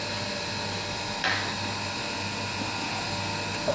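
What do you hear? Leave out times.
Steady mechanical hum of machinery in a café.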